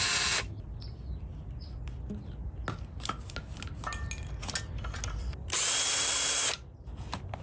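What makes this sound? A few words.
cordless drill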